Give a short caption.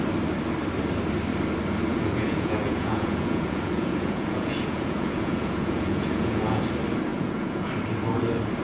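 Steady low rumbling background noise with no distinct events, as from a room's ventilation or the recording's own noise, with faint indistinct voices under it.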